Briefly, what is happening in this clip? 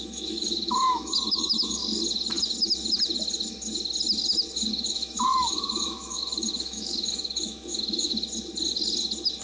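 Night-time bush chorus: insects chirp steadily and frogs call continuously.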